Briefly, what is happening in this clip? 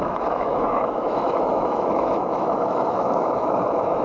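Skateboard wheels rolling on concrete: a steady rumble run through with frequent sharp clicks.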